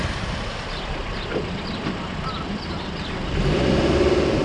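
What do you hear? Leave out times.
Road traffic with wind noise on the microphone: a steady low rumble.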